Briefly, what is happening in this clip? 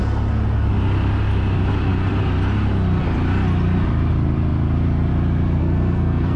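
Off-road vehicle's engine running steadily while driving across a salt pan.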